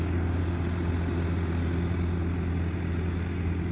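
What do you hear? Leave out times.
Rice combine harvesters' diesel engines running steadily while harvesting: a constant low drone that does not change.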